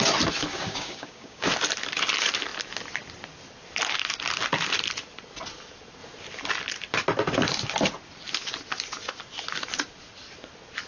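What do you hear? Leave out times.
Cardboard packaging of a Canon EOS M100 camera box being opened and handled: flaps and inserts rustling, sliding and tapping in irregular bursts.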